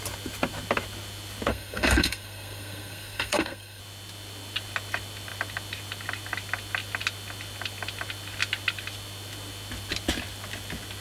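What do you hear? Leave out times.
Clicks, knocks and rattles of plastic housing parts and a screwdriver being handled as a Makita 9237CB polisher is taken apart.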